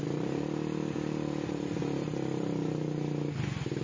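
Suzuki Satria FU's 150 cc single-cylinder four-stroke engine running through its stock muffler with the insides gutted out. The revs rise a little after half a second and hold, dip briefly about three and a half seconds in, then pick up again.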